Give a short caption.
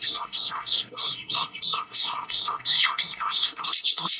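Budgerigars chirping and chattering in a rapid, continuous stream of short calls.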